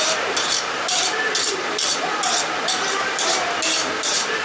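A kitchen knife being sharpened, its blade scraped against steel in quick, even strokes, about two a second.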